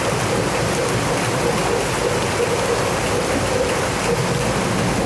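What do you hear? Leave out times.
Steady rain falling on wet brick pavers and a pool, mixed with the continuous splash of the pool's water-wall fountain. It holds at an even level throughout, with a few faint single drop ticks.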